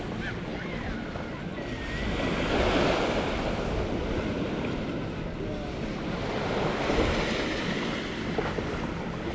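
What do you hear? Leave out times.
Small waves washing onto a sandy shore.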